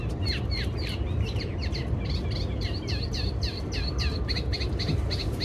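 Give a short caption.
Birds chirping.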